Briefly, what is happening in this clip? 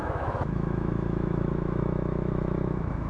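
Motorcycle engine running steadily while riding.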